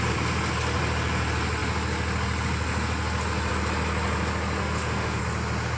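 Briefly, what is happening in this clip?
Powertrac Euro 45 tractor's diesel engine running steadily as the tractor tills soil with a rear-mounted rotavator, the tiller churning under the engine's steady drone.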